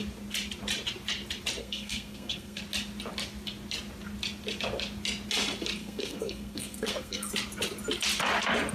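A dog's toenails clicking irregularly on a hard floor as it walks about, with a louder clatter about eight seconds in.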